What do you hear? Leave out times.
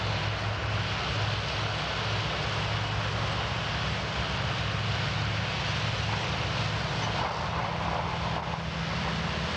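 Tractor engines and a silage harvester running steadily together under load. A low engine drone carries a dense rushing noise from the cutting and chopping of grass.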